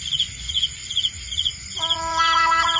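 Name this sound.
cricket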